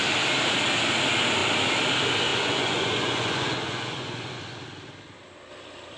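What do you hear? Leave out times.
Loaded Mitsubishi Fuso 220PS six-wheel-drive dump truck passing close, its diesel engine and tyres loud under the weight of the load.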